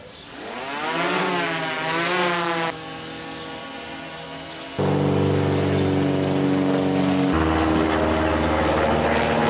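DJI Mavic 3 Classic quadcopter's propellers spinning up for a hand launch: a whine that wavers in pitch for a couple of seconds, then a steady hum as the drone flies, its tone and loudness changing abruptly a few times.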